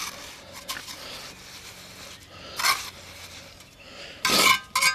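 Steel trowel scraping mortar onto hollow concrete blocks: a series of separate scrapes, with the loudest pair a little over four seconds in and a short metallic ring.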